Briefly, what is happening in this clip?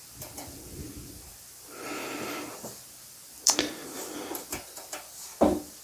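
Hand working the knobs and push-button bypass switches on a DIY Calrec PQ1549 clone equaliser.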